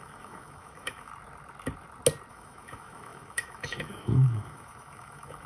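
Light, scattered metal clicks of a hook pick working the pin stack of a JPM Surf Euro cylinder lock held under tension, about five clicks with the loudest a little after one and a half seconds in, as the picker probes for a pin that is stuck. A brief low sound comes about four seconds in.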